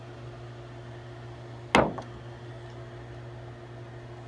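Steady low mechanical hum, like a fan or air-handling unit, with one sharp knock or tap about two seconds in that dies away within a fraction of a second.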